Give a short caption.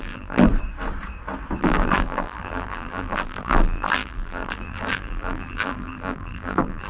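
Irregular knocks and clunks from hands-on work on the motorhome's body.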